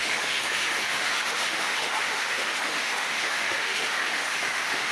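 Audience applauding steadily in a large hall, a dense even clapping.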